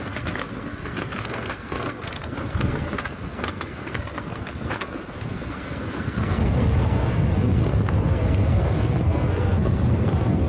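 Wind rushing and buffeting over the microphone of a moving motorbike-mounted camera, with many small crackles in the first half; about six seconds in it turns louder and deeper.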